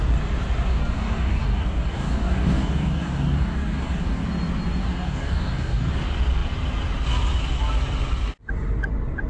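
Steady road-traffic noise heard from inside a car in heavy, slow traffic, a low rumble of engines around it. It cuts out for a moment near the end, then a few short high beeps follow.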